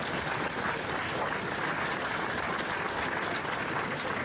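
Crowd applauding: dense, steady clapping from many people.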